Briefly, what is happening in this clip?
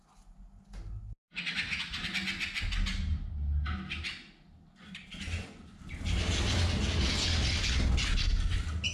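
Canaries in a flight cage giving short chirps and calls. Several long stretches of loud rustling noise break in between them.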